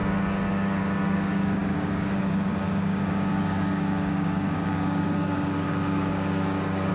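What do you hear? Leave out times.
Paramotor engine and propeller running steadily in flight, a loud, even engine note that holds one pitch throughout.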